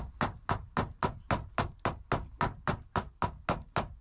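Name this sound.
drum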